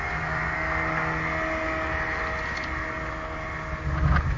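A small passenger boat's motor running steadily under way, a low hum with a higher whine above it. About three and a half seconds in, a run of louder low thumps and rumbles.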